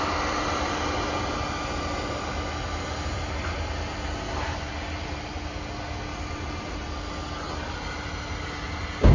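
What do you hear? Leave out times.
Electric heat gun blowing steadily while heating paint protection film at the edge of a car's boot lid.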